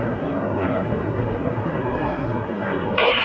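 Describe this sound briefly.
Boeing 777 with GE90 engines at takeoff power, rolling down the runway and climbing away.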